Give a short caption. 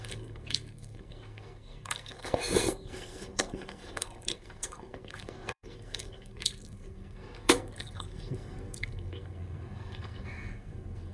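Close-miked wet chewing and biting as a mouthful of chicken curry and rice is eaten by hand.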